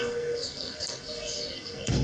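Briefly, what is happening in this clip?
Scattered light clicks and knocks of kitchen utensils against a pan.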